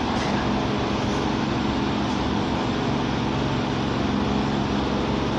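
A steady mechanical hum with a few faint steady tones underneath, unchanging throughout.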